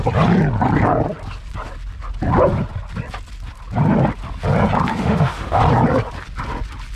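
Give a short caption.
Several dogs playing rough together, barking and growling in short irregular bursts.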